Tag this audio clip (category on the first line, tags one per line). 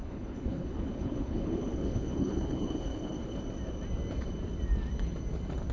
Sound effects > Vehicles
tram
vehicle
rail